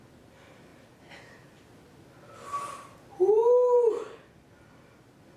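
Breathing of a woman doing bicycle crunches, with a louder breathy exhale about two seconds in. It is followed by a short, high, voiced sound that rises and then falls in pitch, lasting under a second.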